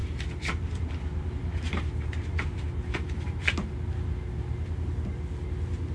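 Small scratchy taps and clicks from a kitten's paws and claws batting a thin rope across a stone-tiled floor, scattered irregularly with the sharpest about three and a half seconds in. A steady low hum runs underneath.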